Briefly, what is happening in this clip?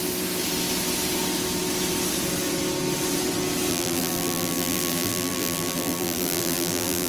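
Northwood CNC stone router at work, its water-cooled spindle tool grinding a granite or quartz piece. A steady hiss of coolant spray and grinding over the machine's hum, with several held tones that fade in and out.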